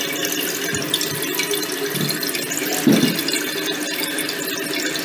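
Water running steadily into the toilet tank through the Wolverine Brass ballcock as the tank refills, a steady faint hiss. One short louder sound about two and a half seconds in.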